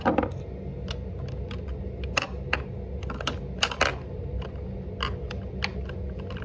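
Irregular clicks and light knocks of small plastic makeup containers being picked up, moved and set down, over a steady low hum.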